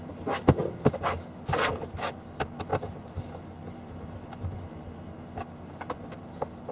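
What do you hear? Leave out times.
Plastic casing of a UV nail dryer box knocking and scraping on a desk as it is handled and turned over.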